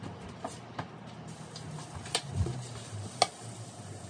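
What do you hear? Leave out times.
Light clicks and taps of kitchen tongs against a pan and plate as shrimp is lifted onto a taco.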